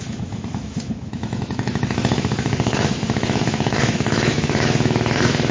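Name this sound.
engine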